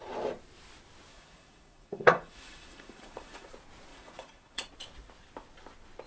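An ashtray set down on a wooden coffee table: a soft rub about half a second in, then one sharp knock, followed by a scatter of small clicks and handling noises.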